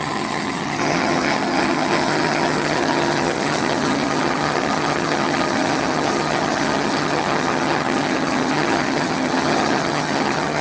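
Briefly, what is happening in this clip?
A tractor-driven wheat thresher runs steadily while wheat is fed into it, making a constant mechanical din with a thin steady whine.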